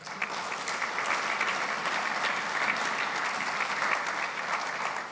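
Audience applauding: many hands clapping together, starting abruptly and tapering off near the end.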